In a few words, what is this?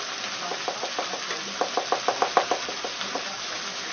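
spice shaker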